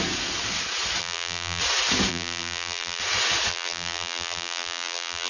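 Spiced onion-tomato masala sizzling in hot oil in a wok: a steady frying hiss.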